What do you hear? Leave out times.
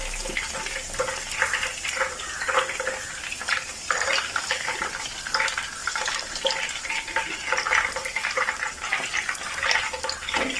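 Chicken pieces crackling and sizzling as they deep-fry in hot oil in a wok, turned and lifted with a wire spider strainer and a slotted spoon.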